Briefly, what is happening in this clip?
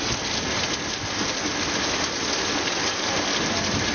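Heavy rain pouring down steadily, a dense even hiss of rain hitting the ground and surfaces.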